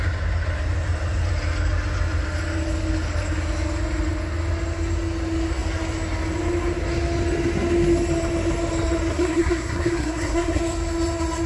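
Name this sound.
passenger train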